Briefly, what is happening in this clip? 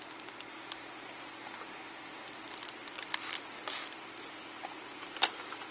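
Baseball trading cards being shuffled through the hands, card stock sliding and flicking against card stock in a few short bursts of light clicks.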